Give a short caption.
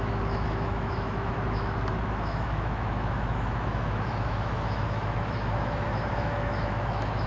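Outdoor ambience.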